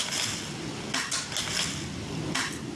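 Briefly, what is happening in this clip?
Airsoft shotgun being fired over and over.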